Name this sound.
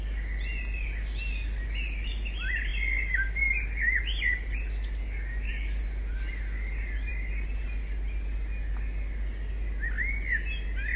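songbird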